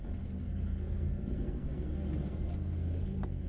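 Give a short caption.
Toyota LandCruiser 76 Series four-wheel drive's engine pulling steadily under load up a rocky track, heard from inside the cab, with occasional knocks and rattles.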